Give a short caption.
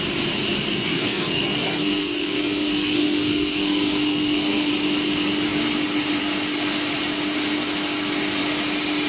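Ruinuo R-1325F-E CNC router with a saw-blade head running.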